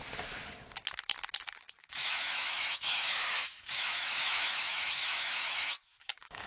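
Aerosol spray-paint can: a run of quick clicks, then three long hisses of spraying, the last lasting about two seconds, with a few more clicks near the end.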